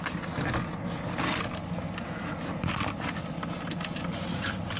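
Steady low hum inside a car cabin, with a few knocks and scrapes from a phone being handled and moved into position, the clearest about one and a half seconds in and again about three seconds in.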